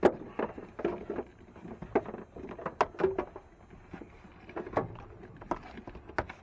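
Irregular knocks, taps and scraping as a taped power cable is pushed and fed down under parts in a pickup truck's engine bay.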